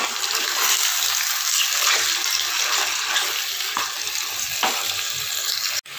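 Raw chicken pieces sizzling in hot oil as they are stirred in the pan, with a few sharp knocks of the spatula against the pan.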